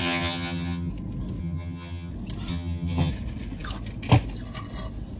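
Rustling and handling noise in a car cabin, with two sharp knocks about three and four seconds in, over a low steady rumble.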